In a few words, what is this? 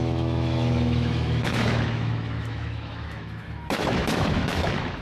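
airplane, gunshots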